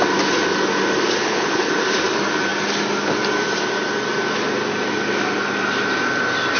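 Electric blower fans of inflatable Halloween lawn decorations running, a steady whir with a thin high whine.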